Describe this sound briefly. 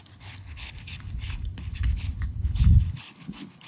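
Kitten lapping milk from a stainless steel dish: rapid soft wet clicks of its tongue, with heavy breathing through its nose.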